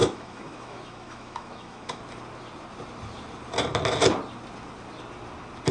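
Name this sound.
microphone pack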